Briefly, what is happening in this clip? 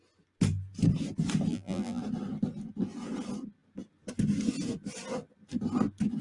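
Hands rubbing and smoothing paper, pressing a glued paper pocket flat onto a journal page in a series of rubbing strokes.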